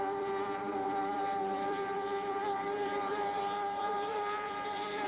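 Mercury racing outboard on a D-mod hydroplane running flat out at high, steady revs: a loud whine holding nearly one pitch as the boat runs down the course.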